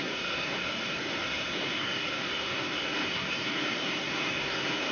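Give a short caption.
PS foam sheet extrusion line running.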